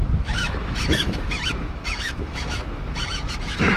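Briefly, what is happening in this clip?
Baitcasting reel and rod being worked while fighting a hooked bass: a run of quiet, irregular rasping clicks from the reel, over a low wind rumble on the microphone.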